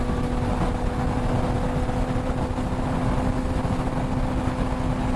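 Suzuki GSX-R sportbike's inline-four, fitted with an aftermarket exhaust, holding one steady note at highway cruising speed, under a thick rush of wind noise.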